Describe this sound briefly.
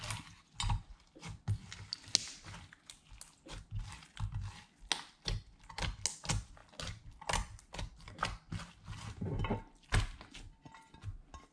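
Hands kneading, squishing and pulling glitter slime in a glass baking dish, making a dense run of irregular clicks and pops with soft low thumps.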